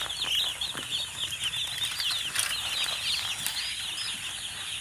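Hundreds of day-old chicks peeping all at once: a dense, continuous chorus of short, high-pitched chirps.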